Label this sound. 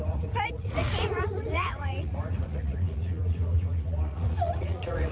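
race car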